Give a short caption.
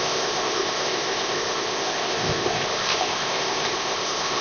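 Steady outdoor background noise with a faint hum, broken by a few scattered light clicks and taps.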